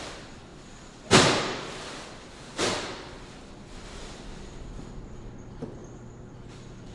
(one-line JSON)
{"title": "Chicago Line Cruises ticket office, Chicago, IL, USA - A Chicago Line Cruises ticket office", "date": "2017-06-09 07:52:00", "description": "7:52 AM Chicago Line Cruises employee enters empty ticket office and waiting room with large bags of ice, bangs then loosen cubes before pouring into the drinking water urns", "latitude": "41.89", "longitude": "-87.62", "altitude": "185", "timezone": "America/Chicago"}